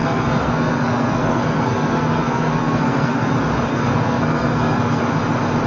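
Metal lathe running at a steady speed, its large four-jaw chuck spinning: an even mechanical hum and whir with a few steady whining tones that do not change.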